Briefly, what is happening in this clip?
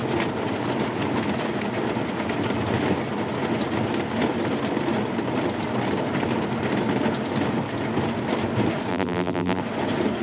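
Heavy rain falling on a corrugated zinc sheet roof: a dense, steady rush of drops, heaviest in its low rumble.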